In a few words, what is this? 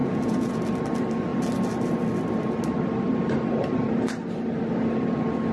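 power tool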